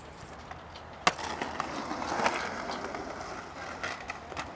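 Skateboard on concrete: a sharp clack a little over a second in, then about two seconds of wheels rolling, with a few lighter clacks near the end.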